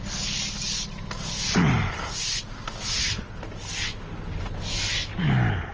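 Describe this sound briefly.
A stiff broom sweeping wet stone patio slabs, in a series of short, irregular scraping strokes, pushing the flush water away.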